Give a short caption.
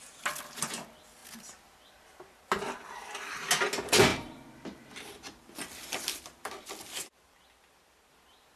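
Rattling and knocks from a small built-in oven as it is handled: metal trays and the wire rack clatter and the glass oven door is shut.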